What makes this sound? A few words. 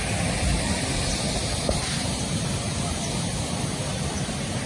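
outdoor ambience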